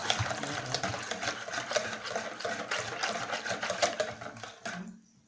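Stainless-steel balloon whisk beating a thin liquid in a plastic bowl: rapid rhythmic clicking and sloshing of the wires against the bowl. It stops about four and a half seconds in, and a single sharp knock follows near the end.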